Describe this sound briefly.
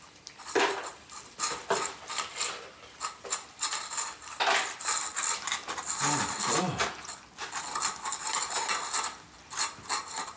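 Scattered clinks, scrapes and knocks of metal cat-food cans and food dishes, with a few sharp knocks standing out, as a crowd of cats feeds.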